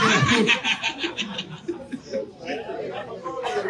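Laughter after a joke: a loud burst of rapid, pulsing laughs in the first second or so, then softer, scattered chuckling.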